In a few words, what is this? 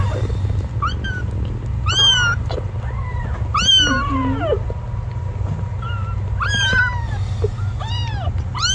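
kitten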